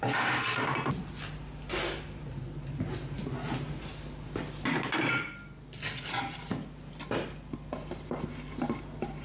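Steel parts of a Hossfeld-style tube bender and the steel tube being handled: a run of separate metal clanks and scrapes, loudest about half a second in and again a little past halfway, then a few sharp single knocks.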